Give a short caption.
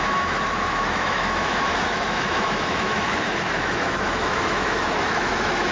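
South West Trains Class 159 diesel multiple unit pulling away, its underfloor diesel engines running under power with a steady rumble.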